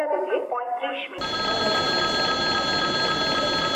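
Railway public-address audio cuts off about one and a half seconds in. The rumble of a train rolling through a station follows, with a steady high-pitched ringing tone over it.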